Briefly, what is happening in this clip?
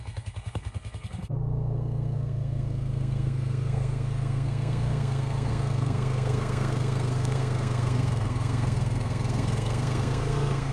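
ATV engine idling with a rapid, even pulse.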